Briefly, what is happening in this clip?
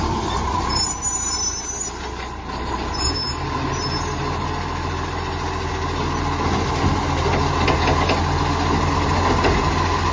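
Diesel engine of a side-loading garbage truck driving up the street and past, growing louder as it comes closer.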